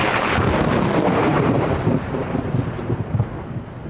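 Thunder from a cloud-to-ground lightning strike: a loud crackling crash that rolls into a low rumble and fades over about three seconds.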